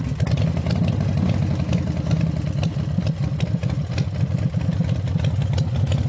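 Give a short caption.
A motor vehicle engine running with a rapid, rough pulse.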